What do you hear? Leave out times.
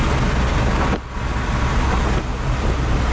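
Steady engine, tyre and wind noise from inside the cab of a 6000 lb truck driving at speed, its 318 V8 running on wood gas.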